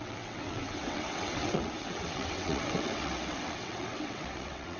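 Dump truck tipping a load of soil from its raised bed: the engine runs while the earth slides and pours out in a steady rush of noise.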